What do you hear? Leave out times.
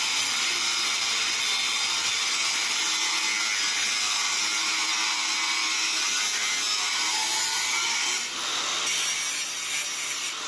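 Steel drill bit being ground on a powered drill-bit sharpener: a steady, harsh grinding hiss that dips briefly a couple of times as the bit is worked.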